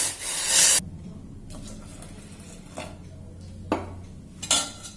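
Boiling water poured from a steel saucepan into raw-rice dosa batter, a loud hissing splash for about the first second. Then a few separate clinks of steel utensils against the steel pot as the batter is handled and stirred.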